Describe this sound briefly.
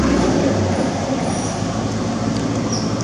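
A motor vehicle's engine passing close by.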